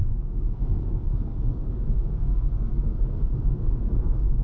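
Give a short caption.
Inside the cabin of a 2018 Toyota C-HR on the move: steady low rumble of its four-cylinder engine and CVT, with tyre and road noise.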